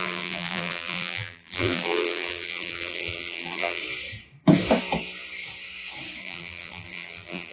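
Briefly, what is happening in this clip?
Terrazzo mixture being worked by hand in a plastic bucket: dense mixing noise that breaks off abruptly and restarts several times.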